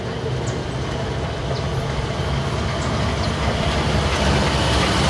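A motor vehicle engine running, with a low rumble that grows steadily louder.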